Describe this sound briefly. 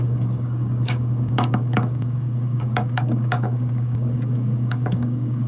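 Light, irregular clicks and taps of small repair tools on an iPhone's parts, over a steady low hum.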